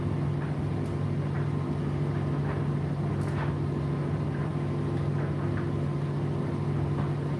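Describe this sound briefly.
Indesit IDC8T3 condenser tumble dryer running with a steady motor hum and light knocks of the load tumbling in the drum.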